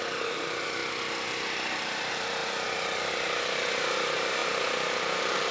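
Plastic stroller wheels rolling over rough asphalt: a steady, loud, noisy hum with a constant tone in it, growing slightly louder.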